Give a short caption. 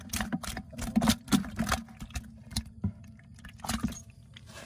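Live freshwater fish flapping and thrashing in a container, with quick irregular slaps, knocks and rattles as they strike each other and the container's sides.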